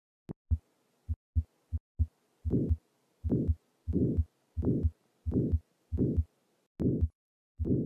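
Heart sounds of a patient with aortic valve sclerosis, heard through a stethoscope. A few faint short thumps come first, then a regular heartbeat with a systolic murmur that peaks early in systole on each beat, the sign of thickened, calcified aortic valve leaflets.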